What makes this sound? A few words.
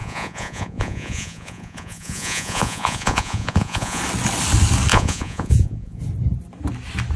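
sticker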